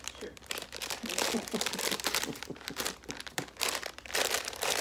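Plastic candy packet of edible Easter grass crinkling as it is handled, a dense run of small crackles.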